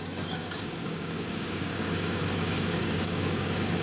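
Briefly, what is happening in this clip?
Komatsu PC400 excavator's diesel engine running steadily under hydraulic load while its demolition shear jaws work steel beams, with high metal-on-metal squeals and clanks coming and going over the engine.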